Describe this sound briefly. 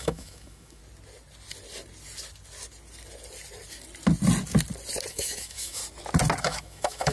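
Handling noise from a robot vacuum's underside: irregular plastic clicks and knocks, with paper rustling and tearing as confetti and paper scraps are pulled out of its rubber brush rollers.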